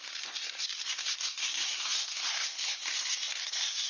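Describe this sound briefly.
Gift wrapping paper being ripped off a box and crumpled by hand.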